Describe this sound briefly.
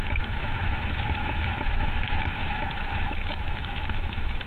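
Mountain bike descending a rough dirt and stone single-track: steady rumble and rattle of the tyres and frame over the trail, with wind on the microphone.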